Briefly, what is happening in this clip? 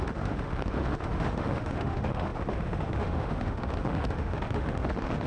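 Royal Enfield single-cylinder motorcycle riding along at a steady pace, engine and exhaust running evenly under heavy wind noise on the microphone.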